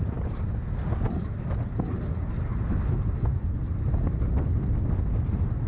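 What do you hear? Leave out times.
Wind buffeting the microphone over a steady low rumble, as from a running vehicle, with a few faint clicks.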